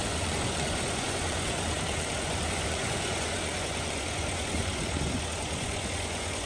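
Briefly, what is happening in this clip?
Heavy diesel engine running steadily with a deep, even hum.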